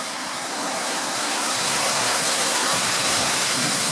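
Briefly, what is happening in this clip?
Wind.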